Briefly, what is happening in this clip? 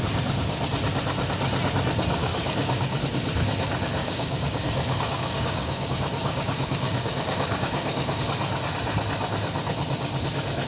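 Passenger train running at speed, heard from an open coach doorway: a steady rush of wheels on rail and passing air, with a constant high-pitched hiss over it.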